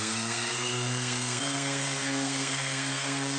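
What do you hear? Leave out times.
DeWalt DWE6423 random orbit sander running steadily on reclaimed pine boards: motor hum with the rasp of the abrasive pad on the wood.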